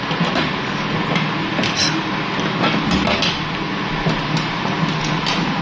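A key and its keyring clicking and clinking in the round lock of a metal coin box as it is unlocked, a string of sharp metallic clicks with the loudest about three seconds in.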